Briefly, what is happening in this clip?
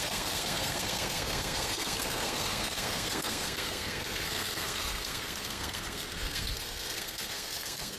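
Heavy rain pouring in a windstorm.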